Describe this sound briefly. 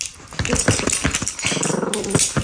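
Cavalier King Charles Spaniel growling in play while mouthing and shaking a rope toy on blankets.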